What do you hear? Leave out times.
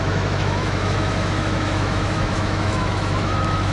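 Case IH 75C tractor engine running steadily at a fairly constant speed.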